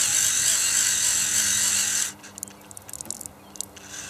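Small electric fuel pump running as it pumps gasoline into a model aircraft's nearly full tanks, with a steady hum and hiss, then switched off a little over two seconds in, leaving only a faint hum.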